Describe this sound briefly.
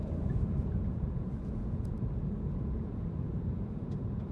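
Steady low rumble of a car driving in city traffic, heard from inside the cabin: engine and tyre noise with no sharp events. Faint clicks come and go now and then.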